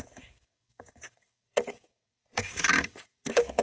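Kryptonics skateboard knocking against asphalt in a few sharp thumps, one about two seconds in and another near the end, with a short clatter just before the last. The board is wobbly and making thumping noises.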